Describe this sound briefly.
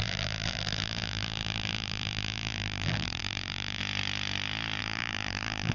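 Honda TRX700XX sport quad's single-cylinder engine working hard up a steep hill. Its pitch dips and wavers as the revs rise and fall with the load.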